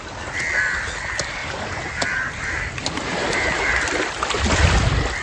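A flock of crows cawing again and again, some calls overlapping, with a low rumble about four and a half seconds in.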